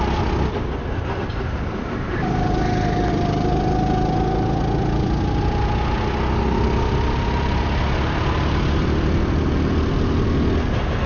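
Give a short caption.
Go-kart engine running hard, heard onboard.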